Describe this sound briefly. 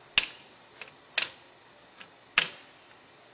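Rubber mallet striking the cable guard on a Grundfos 300S submersible pump to seat the guard's tabs down under the straps. About nine sharp knocks, irregularly spaced, with a few lighter taps between them.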